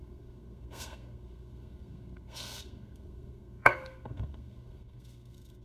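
Aerosol can of duck fat cooking spray squirted onto raw chicken in three short hissing bursts, then the metal can set down on the countertop with a sharp, briefly ringing knock about three and a half seconds in.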